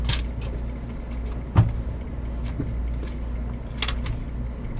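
Trading cards and packs being handled on a table: scattered soft rustles and clicks, with one sharper knock a little under two seconds in, over a steady low hum.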